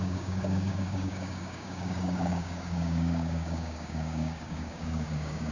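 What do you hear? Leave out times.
Sherp all-terrain vehicle's Kubota diesel engine running steadily as the vehicle crawls through deep mud.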